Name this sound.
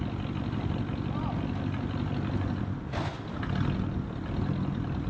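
car engine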